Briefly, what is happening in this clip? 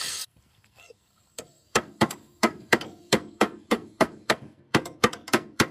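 Cordless angle grinder cutting the sheet-metal lip of a car's rear wheel arch, trimmed so the tyre stops rubbing.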